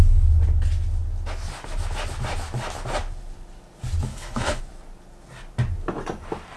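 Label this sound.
leatherwork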